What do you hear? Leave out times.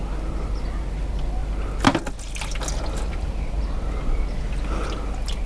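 Old manual-gearbox oil draining out of the drain-plug hole into a drain pan.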